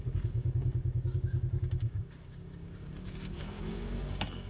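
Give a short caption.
Polaris RZR side-by-side's engine running on throttle with a steady pulsing.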